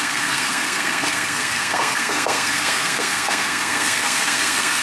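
Chopped onions sizzling steadily in melted butter in a nonstick pan, being lightly sautéed until soft, with a few light scrapes of a wooden spatula stirring them about two to three and a half seconds in.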